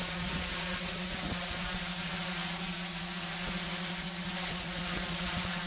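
Quadcopter's electric motors and carbon-fibre propellers running in flight, heard up close from the drone's onboard camera: a steady hum with a rushing noise of prop wash and wind. It cuts off abruptly near the end.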